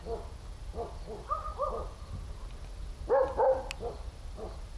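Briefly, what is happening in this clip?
A dog barking in several bouts of quick barks.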